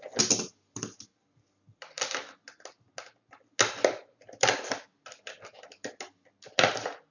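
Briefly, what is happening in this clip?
Card packaging being handled and opened: irregular bursts of crinkling and tearing from pack wrappers and cardboard boxes.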